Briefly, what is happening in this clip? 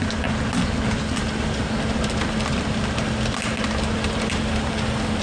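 G-scale model trains running on outdoor garden track: a steady low hum with sharp clicks now and then from the wheels on the rails.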